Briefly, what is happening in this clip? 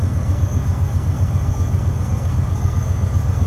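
Semi-truck diesel engine running with raised revs, heard from inside the cab, to build air-brake pressure toward 120–125 psi.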